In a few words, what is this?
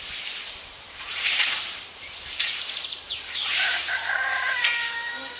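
scythe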